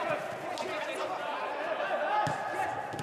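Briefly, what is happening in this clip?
Footballers shouting and calling to one another across an indoor hall, with the occasional thud of the ball being kicked.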